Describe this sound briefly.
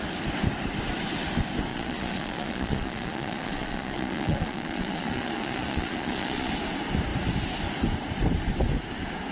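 Muddy floodwater rushing and churning over a road.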